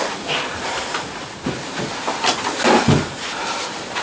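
Boxing gloves landing during sparring: a few sharp thuds. The loudest comes just before three seconds in, with a softer one right after it.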